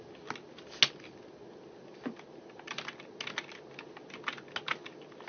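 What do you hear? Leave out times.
Computer keyboard being typed on: irregular key clicks, sometimes in quick little runs.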